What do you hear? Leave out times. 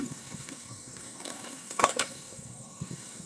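River water sloshing and trickling around a man wading waist-deep as he lowers a plastic-bottle shrimp trap into it.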